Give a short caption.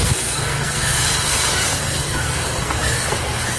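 Freight train of tank cars rolling past: a steady rumble of wheels on rail.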